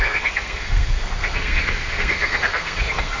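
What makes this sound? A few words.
frog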